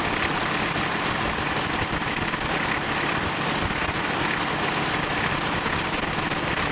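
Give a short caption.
British Rail Class 14 diesel-hydraulic locomotive's Paxman Ventura diesel engine running steadily as the locomotive travels along the line, heard close up from the cab beside the engine bonnet, with the low rumble of the running gear underneath.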